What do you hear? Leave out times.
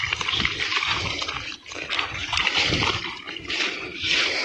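Shallow muddy water sloshing and dribbling as two cows stand in a puddle and drink, with uneven small splashes.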